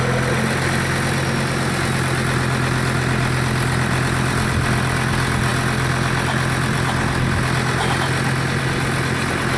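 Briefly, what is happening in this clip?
Kubota tractor's diesel engine running steadily while its front loader handles large square straw bales, the engine note shifting a couple of times.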